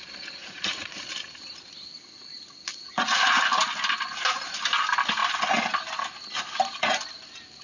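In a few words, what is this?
cricket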